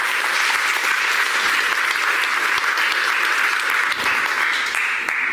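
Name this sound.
applause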